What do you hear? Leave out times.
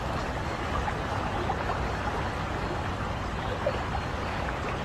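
Shallow woodland stream running over stones: a faint, steady rush of water.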